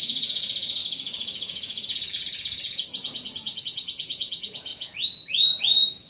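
Domestic canary singing: a long, fast rolling trill that changes to a second trill about three seconds in, then a few quick falling notes near the end.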